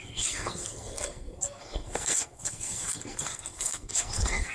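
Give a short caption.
Domestic hens clucking faintly in short runs, over scattered small clicks and crackles.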